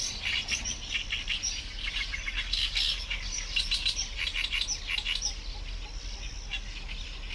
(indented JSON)
{
  "title": "Dawn Chorus at a small remaining wetland on 상중도 Sang Jung Island",
  "date": "2018-06-17 05:15:00",
  "description": "Surrounded by farmland there is a small area of wetland (slow moving fresh water) on Sang Jung Island...the bird, amphibian and insect activity is quite dense...however there is also human-made noise from nearby roads and urban areas.",
  "latitude": "37.90",
  "longitude": "127.72",
  "altitude": "76",
  "timezone": "Asia/Seoul"
}